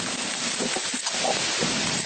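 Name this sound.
pouring concrete mix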